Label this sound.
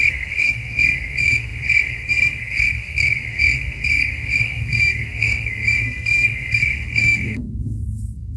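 cricket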